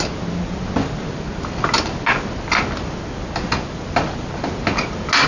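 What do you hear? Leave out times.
Small screwdriver and plastic toy-car parts clicking and tapping as screws are undone.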